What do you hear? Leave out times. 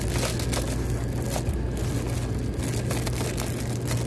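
Taipei Metro C381 steel-wheel rapid-transit train running past the platform edge as it pulls into the station: a steady low hum from the train over wheel-on-rail noise, with scattered light clicks.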